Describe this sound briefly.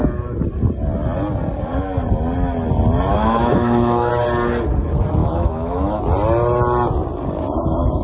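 RC aerobatic propeller plane flying overhead. Its motor and propeller note repeatedly rises and falls in pitch as it throttles and swoops past.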